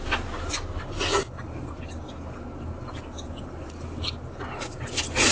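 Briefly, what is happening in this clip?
Light clicks and scrapes of a wooden spoon and chopsticks against a bowl of mixed rice and noodles during eating.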